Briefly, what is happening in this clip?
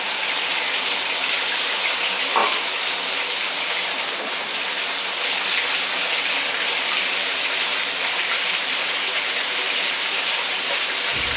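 Diced chicken and eggplant deep-frying in hot oil in a wok: a steady sizzle of bubbling oil, the oil-blanching stage of a stir-fry.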